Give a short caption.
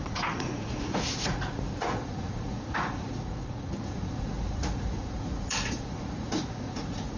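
Small plastic Buzz Lightyear toy knocked and tapped against metal and plastic furniture.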